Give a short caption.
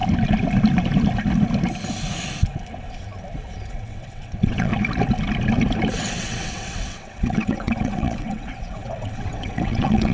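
Scuba diver breathing through a regulator underwater: a short hissing inhale.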